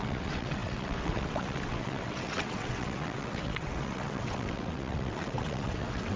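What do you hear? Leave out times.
Ocean surf washing onto a sandy beach, a steady rush of noise, with wind on the microphone.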